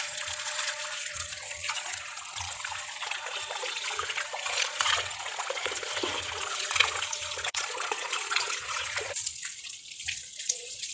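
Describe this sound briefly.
Water splashing down over a cluster of bangles hanging on a holder and into a basin below, rinsing off the soap suds.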